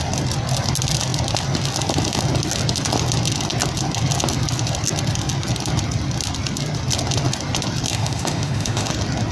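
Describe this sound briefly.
Small outdoor brush fire of dry twigs and grass crackling, with dense, irregular pops and snaps throughout over a steady low hum.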